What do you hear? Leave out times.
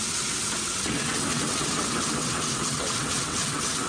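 Small homemade brass twin-cylinder model steam engine running slowly on steam: a steady hiss of steam broken into quick, regular exhaust puffs.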